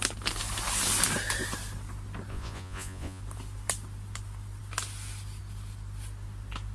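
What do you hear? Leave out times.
Plastic pond liner crinkling and crackling under hands as they press and smooth a repair patch over a puncture.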